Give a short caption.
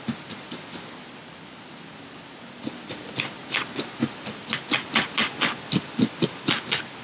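Felting needle repeatedly stabbing orange wool roving into a foam pad, tacking the roving onto the core.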